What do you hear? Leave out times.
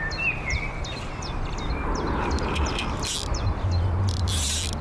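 Fly fishing cast at a pond's edge: a run of sharp clicks from the fly reel's ratchet as line is pulled off.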